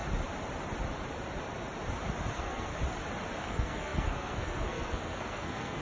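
Steady rush of river rapids below, with wind buffeting the microphone.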